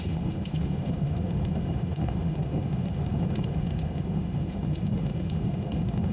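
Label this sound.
ambient noise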